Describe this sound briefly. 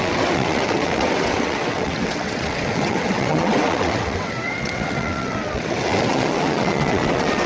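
Sea waves washing against the shore.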